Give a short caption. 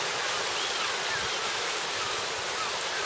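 Steady rush of surf and wind off the sea, with faint seagull cries, short rising-and-falling calls, scattered through it.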